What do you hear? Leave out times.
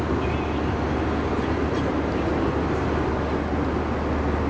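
Steady cabin drone of an Airbus A320 in cruise: engine and airflow noise with a strong low hum, even and unchanging throughout.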